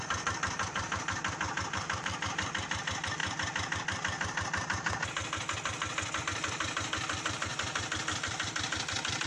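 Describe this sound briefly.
Kubota RD85 DI-1S single-cylinder diesel engine on a hand tractor running steadily, its firing strokes making an even, regular beat.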